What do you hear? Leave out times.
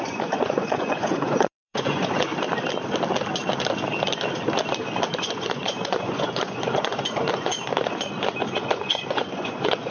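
Hooves of several draft horse teams clip-clopping at a walk as they pull wagons along a road, a steady clatter of many overlapping hoof strikes.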